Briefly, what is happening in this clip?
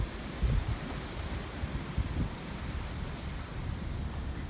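Wind buffeting the phone's microphone, a steady low rumble, with a few faint clicks and rustles.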